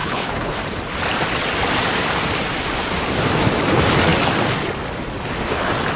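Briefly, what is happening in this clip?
Small sea waves breaking and washing up a sandy beach.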